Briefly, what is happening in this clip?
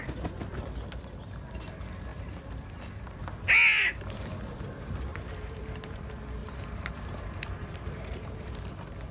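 House crows cawing.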